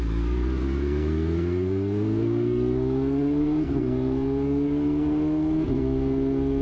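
BMW sportbike's inline-four engine pulling away from low speed: the engine note dips briefly, then rises steadily as the bike accelerates. Quick upshifts break it about 3.5 and 5.5 seconds in, and it then holds a steady cruise.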